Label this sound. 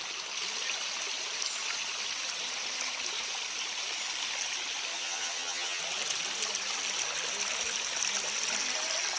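stream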